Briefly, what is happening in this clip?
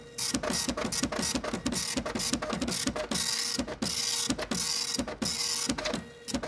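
Rapid, uneven mechanical clicking and rattling over a steady hum.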